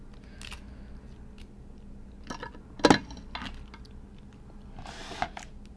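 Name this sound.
crab shell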